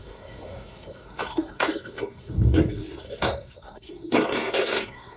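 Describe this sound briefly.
Perforated steel ladle scraping and clinking against a stainless steel pot while stirring onions, curry leaves and dried chillies as they fry.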